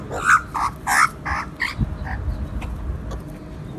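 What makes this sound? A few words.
magpie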